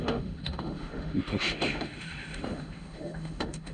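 Spinning reel being cranked as a small cod is reeled up to the boat, with scattered light clicks and faint voices in the background.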